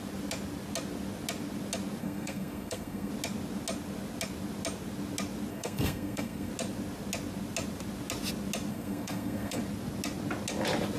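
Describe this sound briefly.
One-day mechanical cuckoo clock ticking steadily, an even tick-tock of its pendulum movement.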